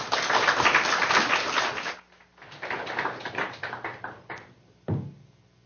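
Audience applauding; the applause cuts off abruptly about two seconds in and thins to a few scattered claps, with a dull thump near the end.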